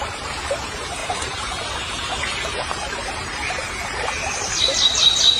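Steady trickling, splashing water noise with small wet squelches from the muddy hole. A high chirping call comes in near the end.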